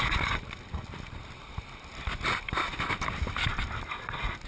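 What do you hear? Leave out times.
Wind buffeting the microphone of a body-worn action camera, a rumbling noise with many scattered knocks and crackles from handling and walking on sand.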